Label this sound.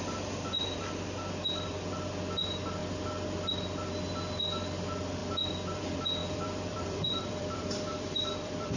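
hum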